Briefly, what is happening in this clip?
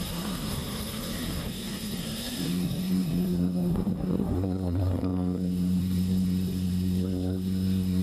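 A multirotor quadcopter's electric motors and propellers, heard up close from on board, running with a steady buzzing hum that shifts in pitch as the throttle changes.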